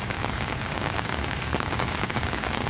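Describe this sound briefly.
Rain falling on wet asphalt.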